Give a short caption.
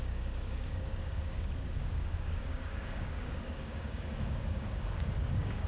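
Car driving slowly at low speed.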